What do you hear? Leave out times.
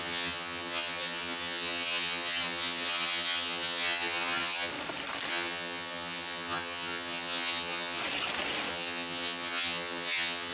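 Irregular rustling and crackling of dry leaf litter and rotten wood as a log is handled and pulled at by hand, with footsteps on forest debris.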